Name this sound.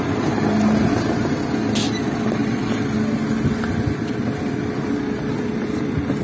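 board valve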